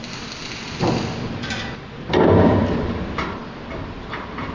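Metal clanking and knocking from assembly work on a steel machine body: a sharp clank about a second in, a louder one a little over two seconds in, each ringing briefly, and a few lighter knocks and ticks after them.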